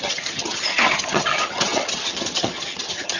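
A dachshund dragging a plastic box across a hard floor with its mouth: scattered light knocks and scrapes of the plastic on the floor.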